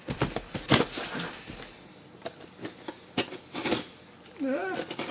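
A cardboard shipping box being forced open: irregular rips, crackles and knocks of cardboard and packing tape. A short vocal sound comes about four and a half seconds in.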